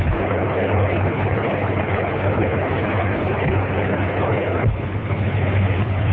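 Steady loud rush of a fast-flowing river, with a low hum beneath it.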